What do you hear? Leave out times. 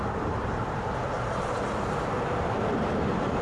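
Loud, steady low rumbling outdoor noise that slowly swells and eases, with a faint low hum in it.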